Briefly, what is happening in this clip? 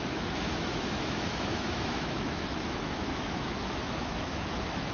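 Small waterfall pouring over a mill weir into churning white water: a steady, unbroken rush of falling water.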